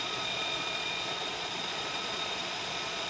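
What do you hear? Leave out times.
F-35 fighter's turbine running on the ground: a steady jet whine with several high tones over a rushing noise.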